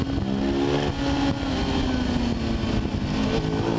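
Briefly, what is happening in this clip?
Kawasaki ZX-10R's inline-four engine under way at high revs, pitch rising and falling repeatedly as the rider works the throttle and gears.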